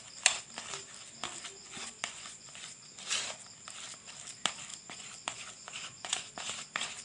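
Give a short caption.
A plastic spoon scraping and pressing against the bottom of a plastic basin, mashing bait paste and salted egg yolk smooth into a dry bait mix: faint, irregular scrapes and taps, a few louder ones among them.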